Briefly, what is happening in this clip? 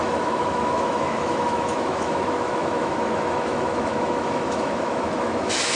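Inside a stationary 117 series electric train: a steady hum of onboard equipment with two held tones.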